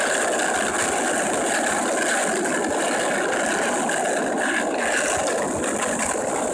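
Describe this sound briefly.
Wheels rolling over rough, sand-covered asphalt.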